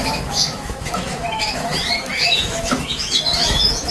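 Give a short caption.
Agate red mosaic canary singing.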